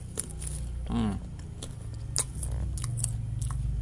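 Chewing thick, hard potato-cracker snack sticks in the mouth: scattered sharp crunches. There is a brief voiced murmur about a second in, over a low steady hum.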